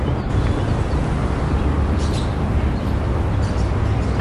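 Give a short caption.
Steady outdoor background noise of distant street traffic.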